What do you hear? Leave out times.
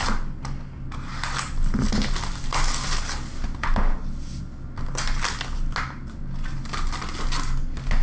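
Plastic trading-card pack wrappers being torn open and crinkled while cards are handled, in irregular crackly bursts.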